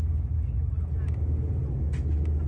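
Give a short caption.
Cabin noise of an ATR 72 turboprop on its landing rollout: a steady, loud, low drone from the engines and propellers.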